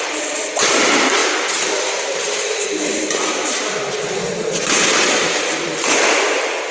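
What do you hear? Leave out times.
Badminton rackets striking the shuttlecock during a doubles rally: four loud, sharp smacks, each ringing on in the hall, over a background of spectators' voices.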